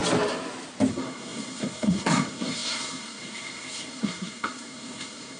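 A few light knocks and clicks from a wooden kitchen cabinet with a lazy Susan being handled. The sharpest click comes about two seconds in.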